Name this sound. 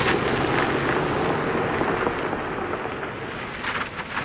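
vehicle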